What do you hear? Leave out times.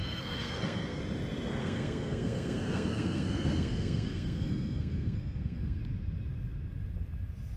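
KC-135 Stratotanker's four jet engines coming in to land and rolling past on the runway: a deep rumble under a high whine. The whine bends in pitch as the plane passes.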